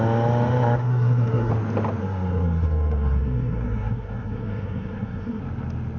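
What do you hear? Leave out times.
Mini Cooper R56's 88 kW 1.6-litre four-cylinder, heard through an FSW full exhaust system from the catalytic converter back, from inside the open boot while driving. It revs up through a gear, eases off and runs steadily.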